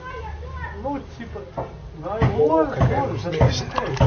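People talking: quiet voices at first, getting louder past the middle.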